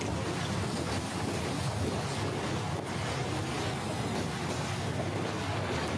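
Blizzard wind buffeting the phone's microphone: a loud, steady, deep rushing noise.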